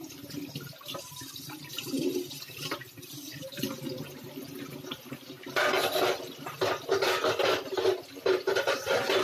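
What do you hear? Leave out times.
Dishes being washed by hand at a stainless steel sink: tap water running and splashing while steel plates and bowls are scrubbed and rinsed, clinking and clattering against each other and the sink. The clatter comes in several loud spells.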